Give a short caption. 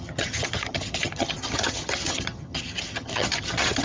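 Hands handling drone-kit packaging: crinkling and rustling of wrapped accessories and a fabric carry bag, with scattered clicks and knocks of parts being picked up and set down.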